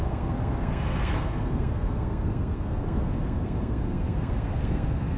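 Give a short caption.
Steady wind and road rumble from a camera mounted on a moving vehicle.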